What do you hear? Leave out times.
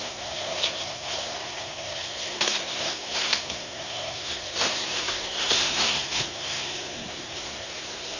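Thin clear plastic bag crinkling and rustling in irregular bursts as it is pulled open and worked down off a portable speaker, over a steady faint hum.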